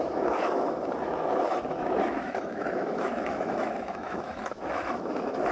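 Skateboard wheels rolling over asphalt, a steady rolling noise.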